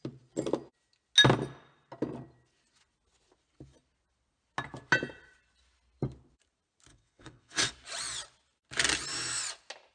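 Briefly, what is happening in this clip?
Metal parts of a Detroit Diesel turbocharger clinking and knocking as it is taken apart.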